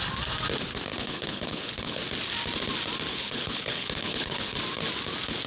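Fireworks display: a rapid, dense crackle of firework shells and crackling stars bursting, with one louder bang about half a second in, over a steady hiss.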